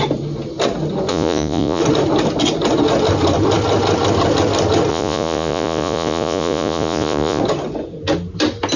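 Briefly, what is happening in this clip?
Janome electric sewing machine sewing an edge stitch, its needle mechanism clattering rapidly and evenly.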